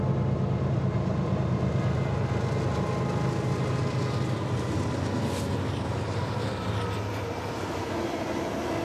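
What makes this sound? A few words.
freight train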